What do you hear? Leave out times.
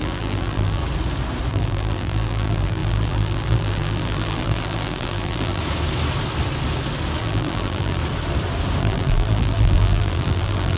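Inside a car driving through heavy rain: a steady low engine and road drone, with the hiss of rain and tyres on the wet road.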